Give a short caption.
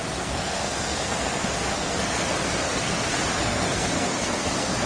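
Mountain stream spilling over rocks in small waterfalls into pools: a steady, unbroken rush of water.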